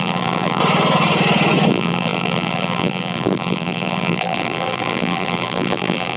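A steady engine hum under wind buffeting the microphone, with a few sharp knocks and a brief dip about two and a half seconds in.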